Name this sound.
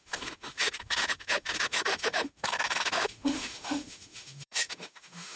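scraper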